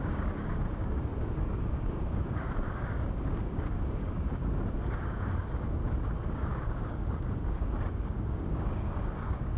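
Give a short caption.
Motorcycles at expressway speed, heard from a moving bike: heavy wind rumble over engine noise.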